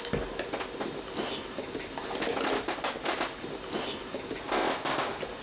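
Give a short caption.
Hand mixer's twin beaters churning thick spice cake batter in a glass bowl, an uneven mechanical rattle with many short clicks.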